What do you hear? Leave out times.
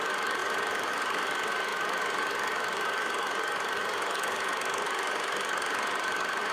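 A film projector running steadily, a constant mechanical whirr with a high whine; the silent 8mm film carries no sound of the steam locomotive on screen.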